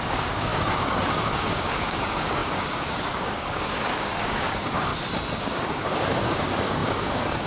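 Honda CBR125's small single-cylinder engine running as the motorcycle rides along, largely covered by a steady rush of wind and road noise.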